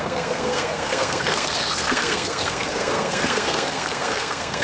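Swimming-pool water trickling and lapping into the overflow gutter grating at the pool's edge, a steady rush of running water with no pauses.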